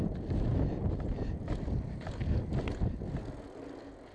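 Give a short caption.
Mountain bike ridden over a pump track: steady rumble of tyres and wind on a helmet-mounted action camera, with small clicks and rattles from the bike.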